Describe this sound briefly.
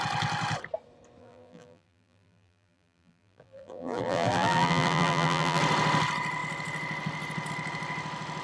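Electric sewing machine stitching a seam in four separate runs.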